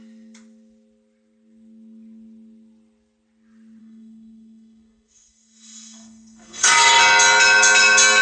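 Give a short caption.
Church bells.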